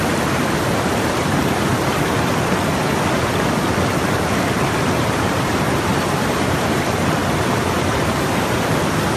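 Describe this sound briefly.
Spring-fed San Marcos River pouring over a low rock cascade: a steady, unbroken rush of falling and churning water.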